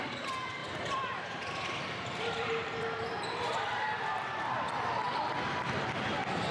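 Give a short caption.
Basketball game noise in a large, echoing hall: basketballs bouncing on the hardwood court and a babble of players' and spectators' voices, with brief high squeaks coming and going.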